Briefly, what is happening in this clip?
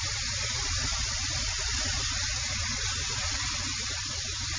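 A 13-inch benchtop thickness planer running and planing semi-rough lumber to thickness, a steady hissing machine noise.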